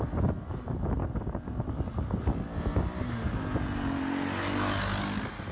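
Kawasaki Bayou KLF400 ATV's single-cylinder four-stroke engine running under throttle, its note rising and swelling from about halfway through and easing off near the end. Wind buffets the microphone at the start.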